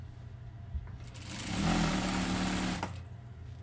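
Sewing machine stitching a seam in a single run of about two seconds, starting about a second in, coming up to speed and then stopping sharply.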